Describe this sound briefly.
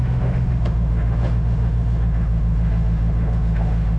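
Land Rover Discovery engine running at low speed as it crawls over a rocky dirt trail, its pitch rising and falling with the throttle.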